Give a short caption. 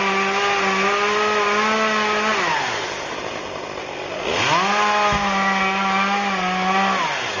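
Chainsaw running at high revs while cutting cherry tree limbs, its pitch sagging under load in each cut and recovering again and again.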